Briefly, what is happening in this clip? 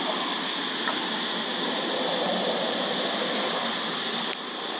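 A stick poking and stirring water inside a tree hole.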